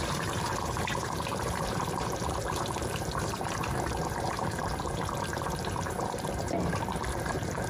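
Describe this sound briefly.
Chicken in tomato sauce simmering in a pot, bubbling steadily.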